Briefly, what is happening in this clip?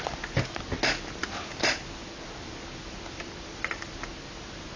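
Small scattered clicks and taps of a budgie moving about on paper and a desk.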